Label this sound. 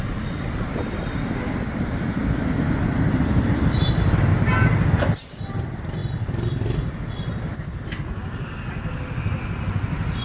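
motor scooter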